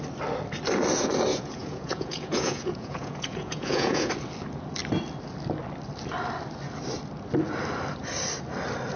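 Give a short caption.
A person eating sheep's head close to the microphone.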